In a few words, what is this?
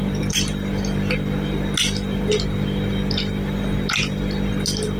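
chewing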